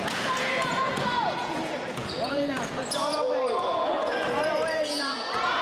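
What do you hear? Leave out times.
Basketball game in a gym: a basketball bouncing on a hardwood court amid overlapping voices of players and spectators calling out, echoing in the large hall.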